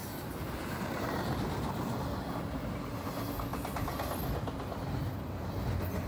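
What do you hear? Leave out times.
CSX freight train passing close by at speed, about 48 mph.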